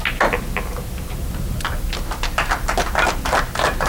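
A pool cue tip striking the cue ball with one sharp click about half a second in, followed later by a scatter of fainter clicks and taps of pool balls striking and rolling on the table. The shot is a cut played with inside English that pockets the object ball.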